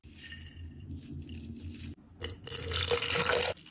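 Coffee poured from a carafe into a mug, a trickling pour. It gets louder from about two and a half seconds in for over a second, then stops.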